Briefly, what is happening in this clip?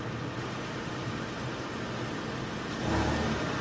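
2017 Toyota Tacoma's 3.5-litre V6 idling steadily through its stock exhaust, the engine not yet warm.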